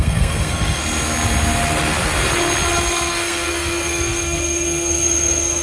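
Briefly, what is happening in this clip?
Radio-controlled model helicopter (a Super Voyager E in an Ecureuil scale body) hovering and setting down, its rotor and motor running steadily with a whine.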